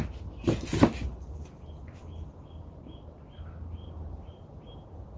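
Two sharp knocks about a second apart as tools are handled on the clay-covered board. Then come short high chirps repeating about twice a second over a faint low hum.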